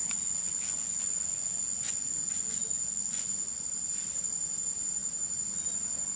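Insects shrilling in one steady high-pitched tone, over a low hum and a few faint rustles.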